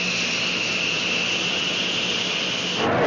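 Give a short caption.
F-15E Strike Eagle twin jet engines running at low taxi power: a steady high whine over a low hum and rushing noise.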